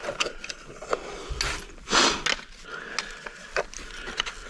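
Footsteps crunching over snow and fallen fir branches, with a few sharp twig snaps and clicks and a brief rustling scrape about two seconds in.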